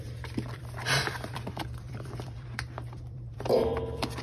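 Photocards and plastic binder sleeves being handled: a few small clicks and a brief rustle about a second in. A short hummed vocal sound comes near the end.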